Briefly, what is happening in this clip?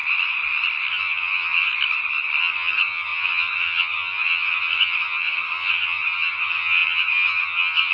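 A dense, steady night chorus of frogs, many overlapping calls trilling together without a break.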